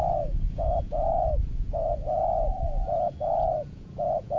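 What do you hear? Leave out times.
Spotted doves cooing: a quick series of low, rounded coos in tight groups with short breaks between them. It is the territorial cooing of a decoy male facing off with a rival male.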